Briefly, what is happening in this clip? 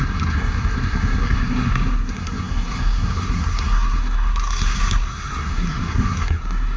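Motorcycle engines running at low road speed while riding, a steady low rumble.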